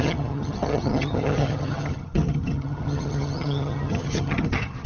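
Cardboard box being handled as a plastic paint bucket is lifted out of it, with one sharp thump about two seconds in and a few lighter knocks near the end.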